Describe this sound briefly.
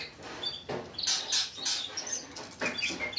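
Caged songbirds chirping and whistling.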